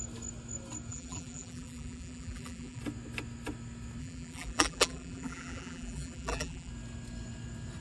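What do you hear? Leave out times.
A few light, sharp clicks and taps of a screwdriver working the side screw of a motorcycle's chrome auxiliary light housing.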